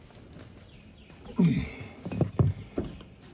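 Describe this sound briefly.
Scattered sharp clicks and knocks of a T-handle tire-plug insertion tool as it forces a sticky rubber plug through the tread of a punctured UTV tire.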